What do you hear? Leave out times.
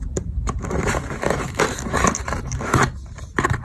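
Cardboard and paper packaging being cut open with a utility knife and handled, with scattered clicks and scrapes.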